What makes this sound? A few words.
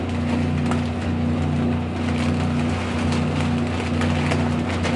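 newspaper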